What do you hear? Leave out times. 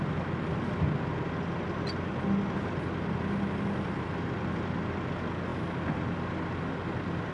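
Link-Belt 160X2 excavator's diesel engine running steadily while the boom and bucket are worked, with a few brief sharp clicks.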